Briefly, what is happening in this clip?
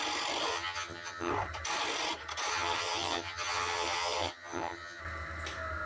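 A gouge cutting a spinning wooden blank on a Record Power DML320 lathe, roughing it to a cylinder.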